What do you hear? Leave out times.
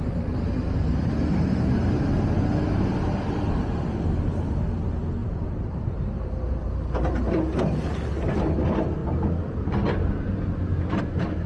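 Excavator's diesel engine running steadily, its note shifting as it works.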